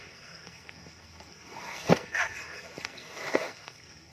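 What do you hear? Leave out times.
Footsteps through grass, over a steady high insect drone.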